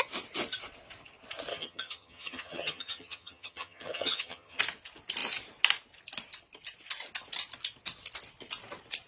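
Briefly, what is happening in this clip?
Two people eating: loud slurps of noodles and sips of thick corn soup from glass cups, with chewing and small clinks of spoon and chopsticks against glass and bowls.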